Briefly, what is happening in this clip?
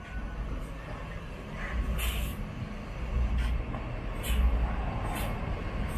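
Mercedes-Benz OH 1626 bus's diesel engine running, its low rumble swelling and easing.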